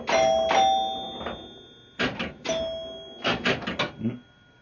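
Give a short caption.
Pinball chime box ringing, its chime bars struck several times as the game scores, each tone ringing on and fading, among sharp clicks and clacks of the game's mechanism. It is a 1973 Williams Travel Time chime box refitted with Gottlieb chime bars.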